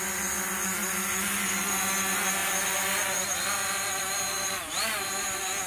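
DJI Mavic Pro quadcopter's propellers buzzing in flight, a steady whine that dips in pitch and recovers twice near the end.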